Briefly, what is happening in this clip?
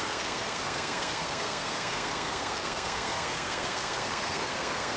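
Heavy downpour: a steady, even hiss of torrential rain falling and splashing.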